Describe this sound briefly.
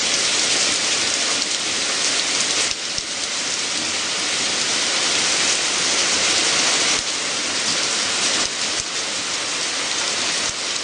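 Heavy downpour hissing steadily on foliage.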